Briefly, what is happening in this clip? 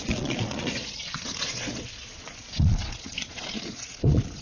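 Water running from a garden hose into a tub, a steady splashing hiss.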